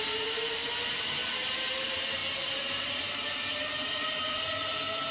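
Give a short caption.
Zipline trolley pulleys rolling along the steel cable, with a whine that rises steadily in pitch as the rider picks up speed, over a rush of wind noise.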